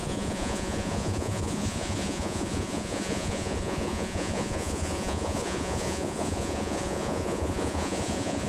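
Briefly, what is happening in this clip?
BNSF freight cars rumbling and clattering past on the rails, loud and steady.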